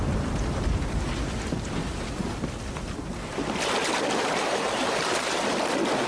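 Elephants splashing in water: a low, rumbling churn, then much louder splashing starting about three and a half seconds in.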